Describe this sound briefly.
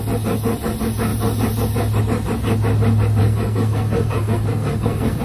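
Brienz Rothorn Bahn rack steam locomotive No. 2 working hard uphill, its exhaust blast a rapid, even run of chuffs.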